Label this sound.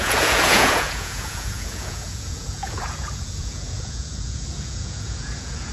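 sea waves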